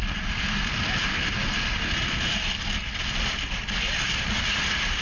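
UTV driving over a rough dirt track, heard from its open rear seats: a steady low rumble of engine and tyres with road noise on top.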